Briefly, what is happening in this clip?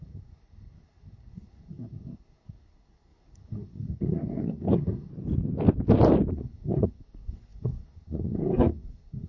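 Gusty wind buffeting the microphone: an irregular low rumbling rush that comes in surges.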